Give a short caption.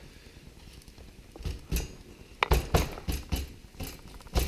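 Kitchen work: irregular knocks and clatter of dishes, utensils and a cutting board being handled.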